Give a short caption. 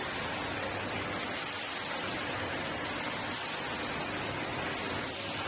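Steady, loud hiss of factory background noise, even throughout, with a faint low hum coming and going underneath.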